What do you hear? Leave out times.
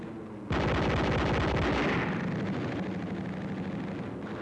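Machine-gun fire over a droning aircraft engine on an old wartime film soundtrack.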